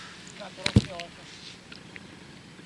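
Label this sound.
knock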